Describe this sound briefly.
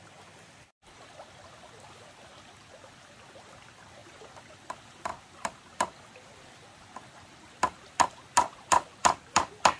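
A stone used as a hammer knocking on bamboo slats of a gate panel: a few single blows.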